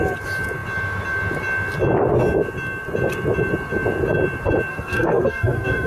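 A train passing at a distance: irregular clatter and knocks, the loudest about two seconds in, over a steady high ringing tone.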